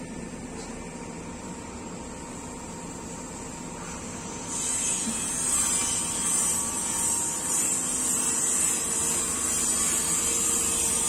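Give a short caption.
Heavy construction machinery engine running steadily, a constant drone with a few steady tones.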